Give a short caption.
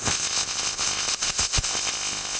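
MIG welder laying a rosette (plug) weld through a drilled hole to fuse two layers of sheet steel.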